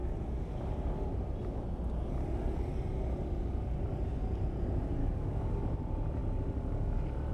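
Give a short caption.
Steady road noise from riding a motor scooter in traffic: low wind rumble on the rider's microphone, with the scooter's engine running underneath.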